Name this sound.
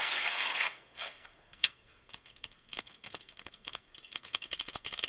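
spray can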